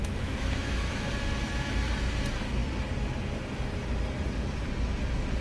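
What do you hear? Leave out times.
Commercial countertop blender running steadily, whirring as it blends a fruit smoothie.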